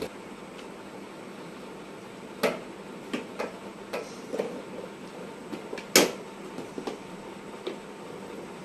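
Hard plastic toy ice cream truck parts being handled and pulled apart: scattered clicks and knocks, the two loudest about two and a half and five and a half seconds in, over a faint steady hum.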